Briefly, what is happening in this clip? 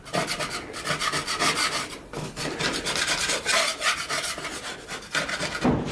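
Hand plane shaving old white paint off a wooden tabletop in quick, repeated scraping strokes.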